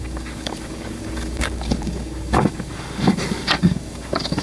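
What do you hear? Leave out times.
Hardwood cutting-board strips of walnut and coffeetree knocking and sliding against one another as they are turned and pressed together during a glue-up: irregular wooden clicks and knocks.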